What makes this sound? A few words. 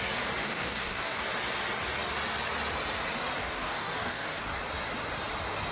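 race car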